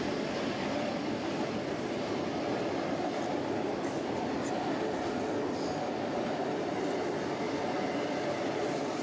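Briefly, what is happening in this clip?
Freight train passing close by.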